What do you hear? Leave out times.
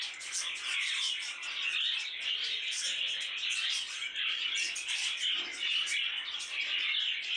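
A flock of budgerigars chattering and chirping, many birds at once in a steady, dense warble.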